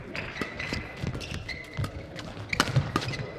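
Badminton rally: sharp cracks of rackets striking the shuttlecock, coming quicker in the second half, with shoes squeaking briefly on the court mat and footsteps thudding.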